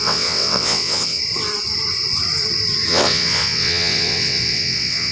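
Steady high-pitched chirring of crickets. A few light clicks and one louder knock about three seconds in come from the plastic mating nuc and its frames being handled.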